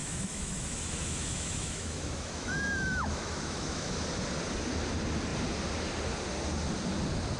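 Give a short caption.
Steady rushing and splashing water of a rapids raft ride.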